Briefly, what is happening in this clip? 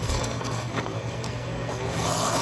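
High-carbon steel knife blade slicing through a sheet of lined paper in a sharpness test.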